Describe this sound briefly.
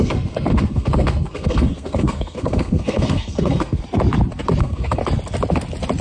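A ridden horse's hoofbeats on a dirt trail, a rapid, continuous run of strikes at a quick gait.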